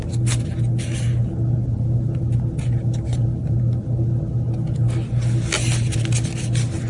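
Hands handling a kraft-cardboard glasses box, its surfaces rubbing and scraping in short rustles, with a denser run of scraping near the end as the inner box slides in its sleeve. A steady low hum runs underneath.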